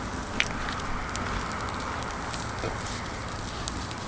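Rice and an egg frying in a pan over a small wood-fired stove, a steady sizzle with scattered sharp clicks and crackles.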